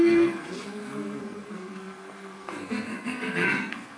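Male voices singing a cappella, holding a sustained note that is loudest at the start, then a new vocal phrase near the end.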